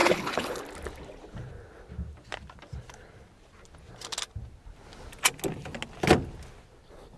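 Gear being handled in a fishing boat: a short rush of noise at the start, then scattered clicks and knocks against the boat.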